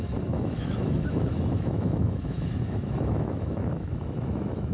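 Motorcycle engines running at the drag strip start line: a steady low rumble that holds without revving up or down.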